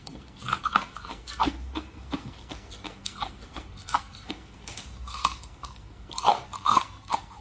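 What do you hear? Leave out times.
Close-miked biting and chewing of soft, green layered flower-shaped cakes: a dense, uneven run of small clicks and crunches.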